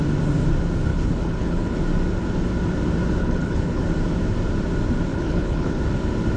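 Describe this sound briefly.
Steady in-cab running noise of a 2004 Chevy Silverado pickup being driven: engine and road rumble with the AC blower running.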